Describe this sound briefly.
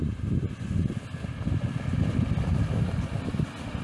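6.4L V8 turbo diesel engine of a 2009 Ford F450 Super Duty running, with wind buffeting the microphone.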